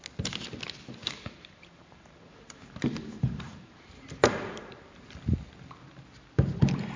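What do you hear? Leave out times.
Hands pressing and smoothing plasticine onto a small sculpted figure, making irregular soft handling noises with scattered sharp clicks and light knocks against the modelling board.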